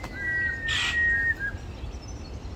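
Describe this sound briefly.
Birds calling in eucalypt bushland: many short, repeated chirps, often in pairs, with several louder harsh calls between them. A low wind rumble on the microphone runs underneath.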